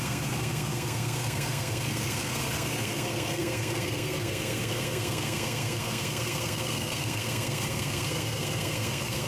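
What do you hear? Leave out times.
Turbocharged engine idling steadily and loudly, running under Holley EFI control with no revving.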